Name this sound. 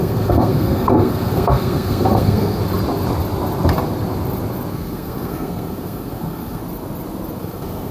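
escalator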